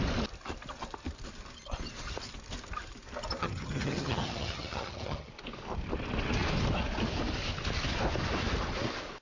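Mountain bike riding down a rocky, leaf-covered trail: wind rushing over the microphone, tyres crunching through dry leaves and over rocks, and the bike clattering over bumps.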